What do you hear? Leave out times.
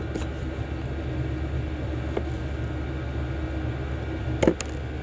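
A few light clicks and taps of small carburetor parts being handled and fitted by hand.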